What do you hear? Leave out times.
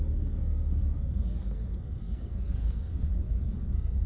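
Car driving slowly, heard from inside the cabin: a steady low engine and road rumble.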